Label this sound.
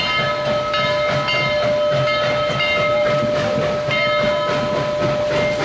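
steam train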